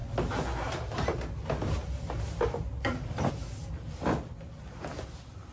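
Footsteps going down a staircase: a run of irregular thuds on the treads, about one every half second to a second, thinning out near the end as the steps reach the floor.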